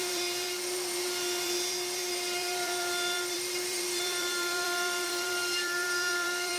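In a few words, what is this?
router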